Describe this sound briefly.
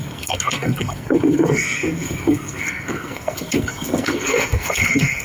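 Water sloshing and lapping around a wooden punting boat as it is poled along.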